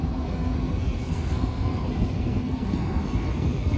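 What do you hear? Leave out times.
Union Pacific freight train's autorack cars rolling past, with a steady rumble of steel wheels on the rails.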